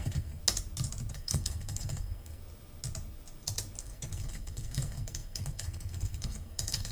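Typing on a computer keyboard: a run of quick, irregular keystrokes, with a short pause about two and a half seconds in.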